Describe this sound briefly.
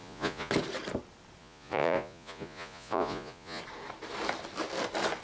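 Cardboard model-train box being opened by hand.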